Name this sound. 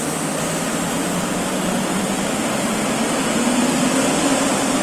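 heavy machinery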